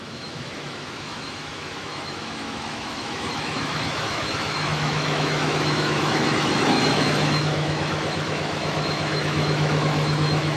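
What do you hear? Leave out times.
Steady machinery noise in a diesel-electric ship's machinery spaces: a broad rush with a low hum and a thin high whine.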